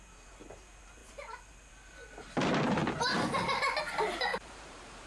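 A plastic toy basketball hoop crashes over about two and a half seconds in, and a small boy at once gives a loud, excited shout that lasts a second or two.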